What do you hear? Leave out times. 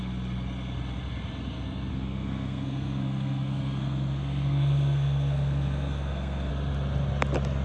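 1997 Peterbilt 378 truck tractor's diesel engine running as the truck drives slowly. The engine pitch rises and drops in steps.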